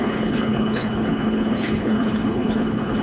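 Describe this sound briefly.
Office photocopier idling with a faint steady hum, while its touchscreen control panel gives short soft beeps and light taps as menu buttons are pressed, at irregular intervals.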